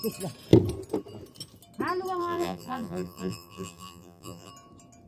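Metal livestock bells clinking and ringing on and off, mixed with short pitched calls, the strongest a rising-then-falling call about two seconds in.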